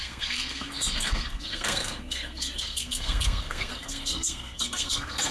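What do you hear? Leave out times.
Many small aviary finches chirping and twittering together, with fluttering wingbeats and sharp clicks among them and a few low rumbles.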